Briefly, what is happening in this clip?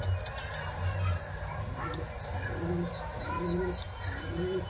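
Pigeon cooing.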